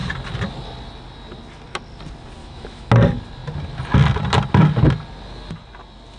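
Hollow knocks and thuds of stacked white plastic buckets being pulled apart and set down on wooden dock boards. The loudest knock comes about two and a half seconds in, and a cluster of knocks follows a second later.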